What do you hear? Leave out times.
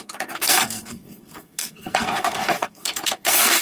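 Scattered light clicks, knocks and clinks of screws being backed out of a portable air conditioner's plastic outer shell and set down on a table.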